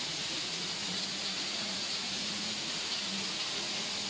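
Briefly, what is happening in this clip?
Steady, loud industrial noise filling a factory hall.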